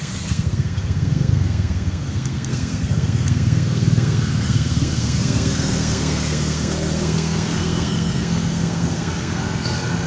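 Motor vehicle engine running steadily, a low hum that grows louder about a second in and then holds.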